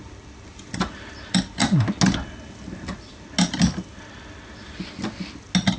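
Steel spanner clinking against the hub nut of a cast handwheel while the nut is tightened against the shaft key: several sharp metallic clinks and taps, a pair about three and a half seconds in and a quick cluster near the end.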